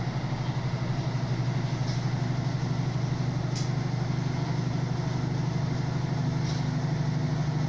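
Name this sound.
diesel train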